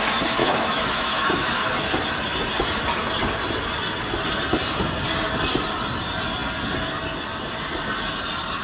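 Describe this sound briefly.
LNER A3 Pacific steam locomotive 60103 Flying Scotsman and its coaches rolling slowly past a platform, wheels knocking over the rail joints.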